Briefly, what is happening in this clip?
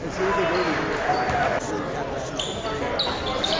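Basketball bouncing on a hardwood gym floor amid a crowd of many voices talking and shouting, echoing in a large gymnasium.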